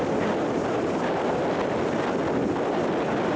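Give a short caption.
Rough storm surf breaking and washing up a sandy beach in strong wind: a steady, dense rush of breaking waves and wind.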